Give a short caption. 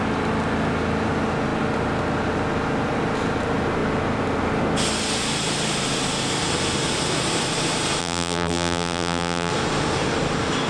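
Budd R32 subway cars running through an underground station, a steady loud rumble of wheels on rail.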